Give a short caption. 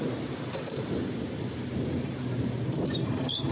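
Metal lathe running with a large four-jaw chuck spinning a truck axle shaft, set against a wire pointer to check how true it runs: a steady machine hum of several tones.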